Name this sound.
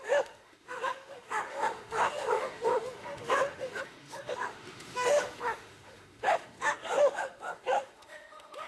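dog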